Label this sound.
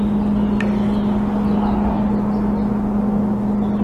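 plastic cup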